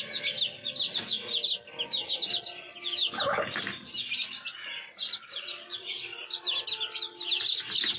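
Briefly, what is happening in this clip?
A brood of chicks, some of them naked-necks, peeping non-stop in quick high chirps. Their mother hen clucks low now and then among them.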